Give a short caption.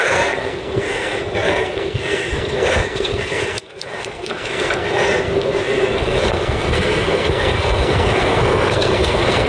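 Wind rushing over the camera microphone with the hiss of bicycle tyres rolling on a dirt trail during a fast downhill run. The steady rushing noise grows louder as speed builds.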